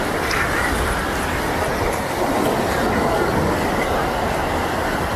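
Beach ambience: waves washing on the shore and the chatter of a crowd, under a steady low rumble.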